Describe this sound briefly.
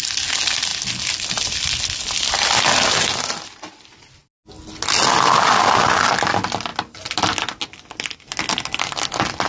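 Dry pasta and snacks crunching and crackling as a car tyre rolls over and crushes them, some of them in aluminium foil trays that crumple under the tyre.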